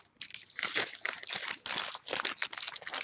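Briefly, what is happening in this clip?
Foil wrapper of a Bowman Chrome baseball card pack being torn open and crinkled.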